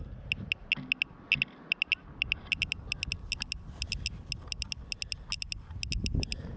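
Rapid, fairly regular high clicking, several clicks a second, over a low wind rumble that gusts sharply at the start and again near the end. A faint steady whine comes from a small quadcopter drone hovering close overhead.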